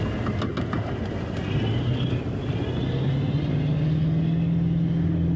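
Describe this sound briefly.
Amphibious assault vehicle's diesel engine running hard.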